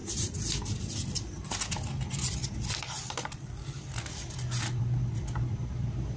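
A printed paper sheet being unfolded and smoothed out by hand, crackling and rustling in a run of sharp crinkles that die away about four and a half seconds in, over a steady low hum.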